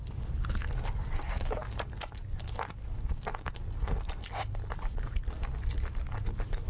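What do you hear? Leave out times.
Close-miked eating: biting and chewing spicy grilled meat and skewered food, with many wet crackles and crunches one after another over a low steady hum.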